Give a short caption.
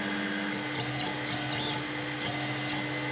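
CNC router spindle running with a steady whine while a straight cutter mills into a wooden frame, clearing out the inside corners of a recess.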